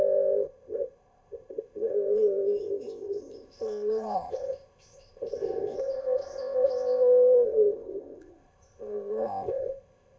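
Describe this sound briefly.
A puter pelung (domesticated Barbary dove) singing its long drawn coo.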